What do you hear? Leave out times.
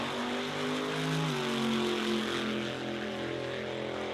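Slingshot dragster's supercharged V8 at full throttle on a drag-strip run.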